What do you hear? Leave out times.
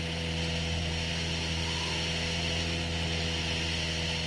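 Cessna 182H's six-cylinder Continental O-470 engine and propeller running steadily in flight, heard from a camera mounted outside the cabin, with a steady engine drone under a rushing hiss.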